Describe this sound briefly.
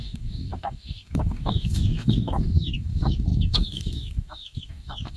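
Chicks peeping.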